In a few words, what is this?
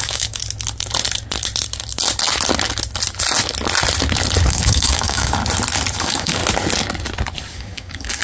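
card pack wrapper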